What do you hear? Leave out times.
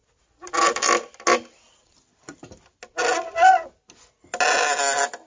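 A steel cat's-paw nail puller being worked into a wooden beam to pull nails: sharp metal-on-wood knocks at irregular intervals.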